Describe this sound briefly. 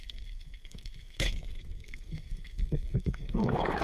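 Underwater sound through a GoPro housing.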